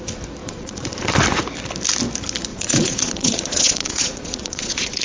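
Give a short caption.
Plastic candy wrapper crinkling and tearing as it is handled, in irregular crackles that come louder in spurts.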